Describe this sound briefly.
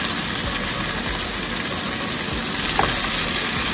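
Seasoned chicken drumsticks sizzling steadily as they fry in oil in a nonstick pan.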